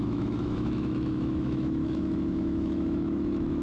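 Suzuki RM250 two-stroke dirt bike engine running at a steady pitch while riding, over an uneven wind rumble on the microphone.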